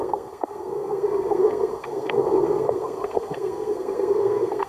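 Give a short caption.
Muffled underwater water noise picked up by a submerged camera.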